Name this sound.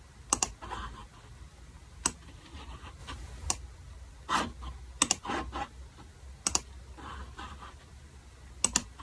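laptop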